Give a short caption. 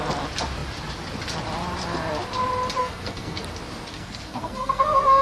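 Chickens calling.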